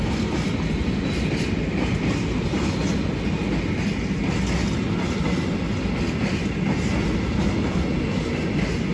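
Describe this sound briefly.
A freight train of china clay bogie hopper wagons rolling past close by, its wheels clacking steadily over the rail joints.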